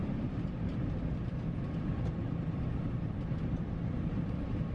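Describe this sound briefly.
Steady low rumble of engines and rushing air inside the cabin of a Boeing 787 Dreamliner descending on approach.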